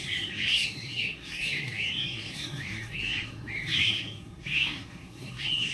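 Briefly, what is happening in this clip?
Aviary birds chirping and twittering without pause.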